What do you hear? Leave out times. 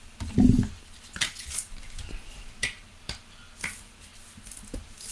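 Trading card in a soft plastic sleeve being handled and slid into a rigid clear plastic holder: scattered plastic clicks and scrapes.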